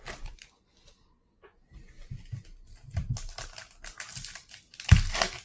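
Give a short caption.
Plastic trading-card pack wrapper crinkling as it is handled.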